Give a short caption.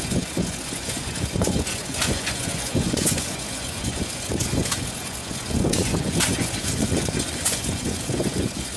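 Vintage Atlas stationary gas engine on an Atlas cement mixer running and driving the turning mixer drum, its low exhaust beats coming in uneven louder bunches with quieter stretches between, plus a few sharp clicks.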